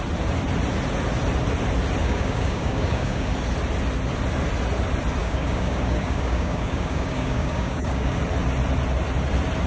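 Steady road noise inside a moving vehicle's cabin: a deep rumble of tyres and engine with a rushing hiss over it.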